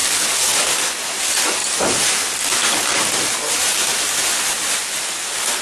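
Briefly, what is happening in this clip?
Plastic bin-liner bags being handled.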